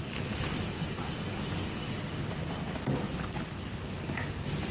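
Light handling of a small blue plastic-and-rubber part with a black knob as fingers move it on a hard surface. There is one sharp click about three seconds in, and softer ticks near the start and near the end.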